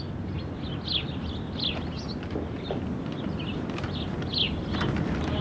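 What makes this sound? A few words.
bird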